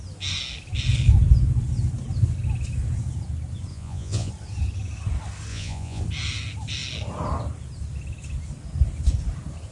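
Bush ambience with a bird giving short harsh calls in pairs, about half a second in and again about six and a half seconds in, over a faint low rumble.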